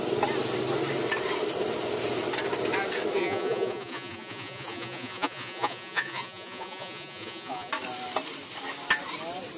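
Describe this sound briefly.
Food sizzling on a large flat griddle as it is stir-fried, with a metal spatula clicking and scraping against the iron.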